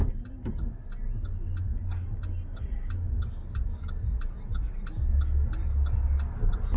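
A parked car's rapid, steady ticking, about four a second, over low rumbling and bumping while a rear door stands open and a pizza delivery bag is dragged off the back seat. A sharp thump near the end, the rear door shutting, is the loudest sound.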